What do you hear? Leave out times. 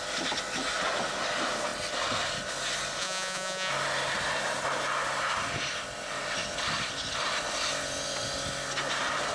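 Kärcher pressure washer running, its motor giving a steady whine under the hiss of the water jet spraying a fibreglass boat deck; the spray noise swells and dips as the lance is moved over the deck.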